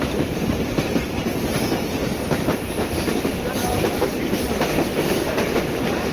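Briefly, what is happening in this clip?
Train running along the track, heard from inside the carriage at an open window: a steady rumble of wheels with clickety-clack from the rails.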